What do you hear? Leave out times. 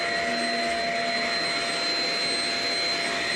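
Shark Rocket self-cleaning stick vacuum running with a steady motor whine.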